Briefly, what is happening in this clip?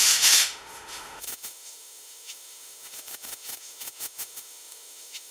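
Copper wire being pulled and scraped off the tar-potted coil of a sign ballast.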